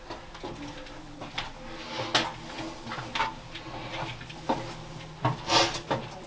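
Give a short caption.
Footsteps climbing worn stone stairs, irregular scuffs and crunches of shoes on grit and loose debris.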